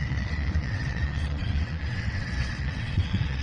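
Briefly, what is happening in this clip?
Small autonomous RC truck driving on pavement.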